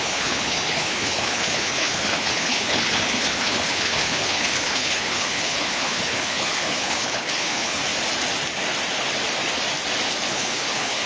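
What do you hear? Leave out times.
Heavy rain falling steadily on a hail-covered street, an unbroken even noise.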